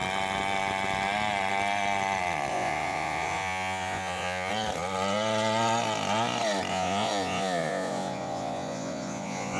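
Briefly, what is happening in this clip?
Two-stroke Stihl MS381 chainsaw running hard as it cuts through the base of a teak trunk. Its engine pitch drops and climbs again several times as the chain loads up in the cut and is eased off.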